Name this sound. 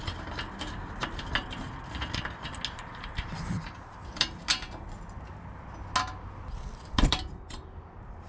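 ratchet wrench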